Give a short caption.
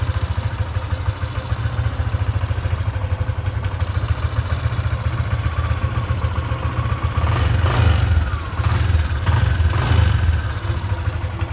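Yamaha NVX 155 scooter's single-cylinder engine idling steadily after a cold start, its mechanical engine noise louder than its exhaust.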